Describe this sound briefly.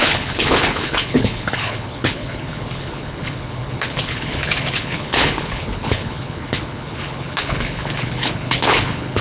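Steady high-pitched insect chorus, crickets or similar, with irregular clicks, knocks and rustles of hands handling things close by.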